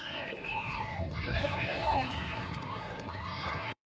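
Several high voices calling out and shouting over one another, short rising-and-falling calls with light taps among them, cutting off suddenly near the end.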